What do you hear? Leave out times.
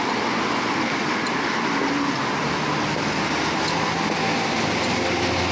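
City road traffic at night: cars driving past on a wide street, a steady rush of tyre and engine noise.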